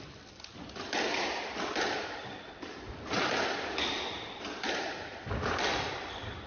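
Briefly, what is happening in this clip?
Squash rally.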